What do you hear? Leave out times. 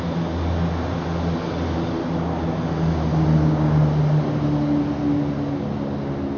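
Steady low engine drone from a motor out of sight.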